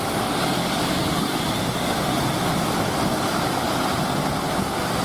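Motorcade cars and SUVs driving past at close range: a steady wash of engine and tyre noise that cuts off suddenly near the end.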